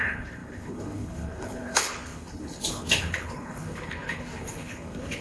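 A few sharp taps and clicks of a knife and small kitchen items handled at a counter, the sharpest near the start and about one and a half seconds in, over a low room hum.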